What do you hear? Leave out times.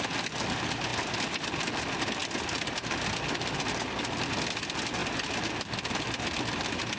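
Heavy rain pelting the windshield and roof of a moving car, heard from inside the cabin: a dense steady hiss full of sharp individual hits. The car's low steady hum runs underneath.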